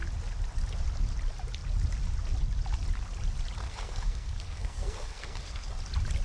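Wind buffeting the microphone: a loud, gusting low rumble, with faint short chirps and ticks scattered through it.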